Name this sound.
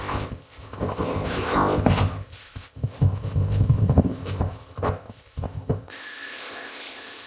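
hot-air welder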